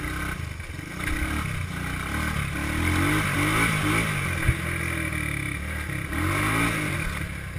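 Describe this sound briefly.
Honda ATC 200S three-wheeler's single-cylinder four-stroke engine running while being ridden, heard from the handlebars.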